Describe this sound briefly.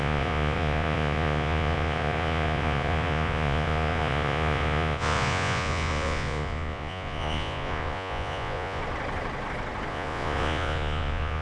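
Kubota loader tractor's diesel engine running under way, a loud steady low drone.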